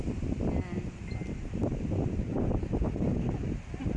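Wind buffeting the phone's microphone: an uneven, gusty low rumble.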